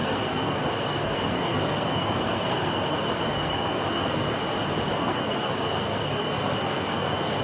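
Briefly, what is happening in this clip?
Steady outdoor background noise at night: an even, unchanging hiss and hum with a constant high-pitched whine running through it.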